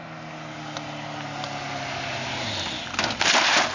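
Sport motorcycle engine running on approach, its note falling slightly as it slows, then dropping away about two and a half seconds in. Near the end there is a loud, rough crashing scrape: the bike brakes hard, flips onto its front and the rider falls.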